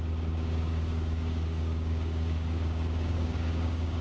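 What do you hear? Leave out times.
Cessna 150's four-cylinder Continental O-200 engine and propeller in cruise flight, heard from inside the cabin as a steady, even drone with a deep hum and no change in pitch.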